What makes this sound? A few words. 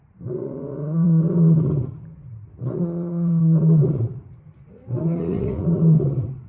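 lion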